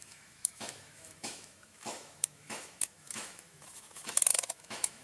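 Wires and plastic connectors of a scooter's ignition-coil wiring being handled by hand: scattered soft clicks and rustles, with a short rattling burst about four and a half seconds in.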